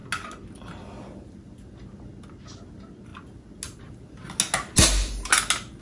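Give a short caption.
A staple gun firing staples through a fleece blanket into an ottoman frame.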